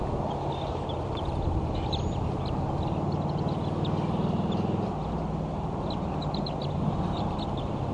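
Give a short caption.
Outdoor nest-cam sound: a steady low rumble of wind and ambient noise, with many short high chirps from birds scattered throughout.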